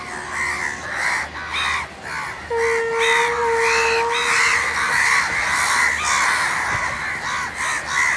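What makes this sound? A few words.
crow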